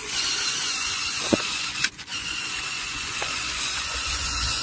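Steady hiss-like whirring from the electric motors and gear trains of a motorised Lego Technic truck model, with a brief dip about two seconds in.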